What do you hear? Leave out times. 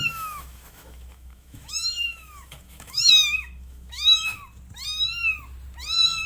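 Young kittens meowing repeatedly.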